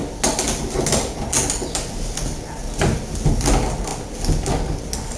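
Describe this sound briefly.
Scattered light clicks and knocks of hands handling the fountain's plastic float and wire screen during assembly, at irregular intervals.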